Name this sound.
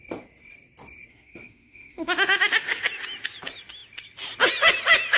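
laughter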